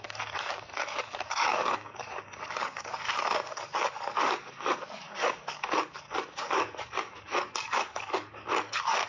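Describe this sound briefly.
Crunching bites and chewing of a block of refrozen ice with mixed berries frozen into it.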